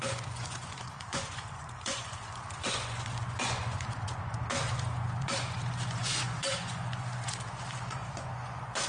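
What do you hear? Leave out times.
Antarctica folding survival shovel's axe edge chopping into wood by hand.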